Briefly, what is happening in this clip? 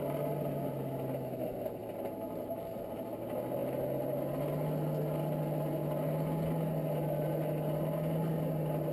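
Hand-cranked blower on a coal forge whirring steadily as it blows air into the fire to heat the iron.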